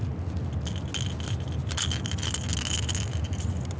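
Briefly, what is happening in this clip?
Rapid metallic clinking and jingling of a topwater lure's treble hooks and fishing pliers as a hooked smallmouth bass is unhooked.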